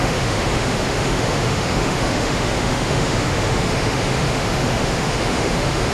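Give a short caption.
The Falls of Clyde, a waterfall on the River Clyde running heavy with peat-brown water, giving a steady, unbroken rush of falling and churning water.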